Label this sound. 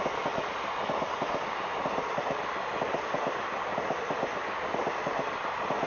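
train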